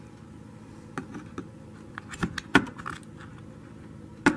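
A few short clicks and knocks as an 18650 lithium cell, capped with a small super magnet, is handled and pushed into a spring-loaded charger cell holder; the sharpest knock comes near the end.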